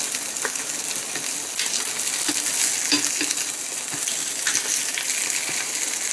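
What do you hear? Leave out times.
Liverwurst slices and an egg frying in a nonstick pan: a steady high sizzle, broken by a few sharp clicks.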